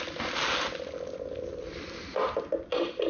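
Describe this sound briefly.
Plastic bubble wrap crinkling and rustling in irregular spells as it is handled and pulled apart in a cardboard box, with occasional sharp knocks.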